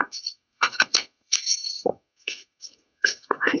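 Paper being handled and creased while folding origami: a scatter of short, dry crackles and clicks, more frequent near the end.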